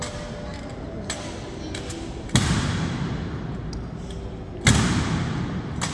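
Honor guard drill in a large hall: two loud, sharp thuds about two and a half seconds apart, each ringing on in the hall, with fainter clicks of steps and gear between them.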